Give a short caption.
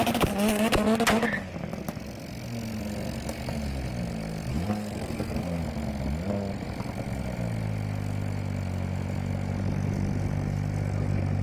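Turbocharged Peugeot 106 GTI's four-cylinder engine, fitted with anti-lag, revving hard as the car pulls away.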